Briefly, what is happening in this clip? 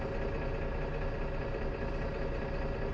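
Mercedes-Benz city bus standing with its engine idling, heard from inside the passenger cabin: a steady hum holding a few even tones.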